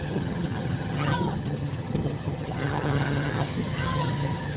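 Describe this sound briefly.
A wooden bullock cart rolling on a dirt track, its wheels and boards rumbling and rattling continuously, over a steady low engine hum. Short shouts are scattered throughout.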